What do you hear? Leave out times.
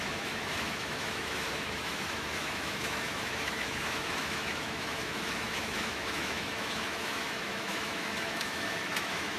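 Horizontal hydraulic baler running: the steady hum of its hydraulic power unit over the dense noise of scrap being pressed in the bale chamber.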